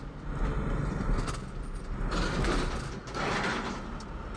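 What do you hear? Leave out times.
Road noise from a moving vehicle: a steady low rumble, with the rushing sound of oncoming vehicles passing close by several times.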